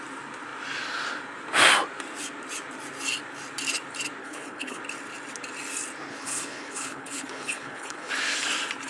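Toothbrush bristles scrubbing a printed circuit board in short, scratchy strokes, brushing dust off it. A sharp puff of breath is blown onto the board about one and a half seconds in, and a longer, softer blow comes near the end.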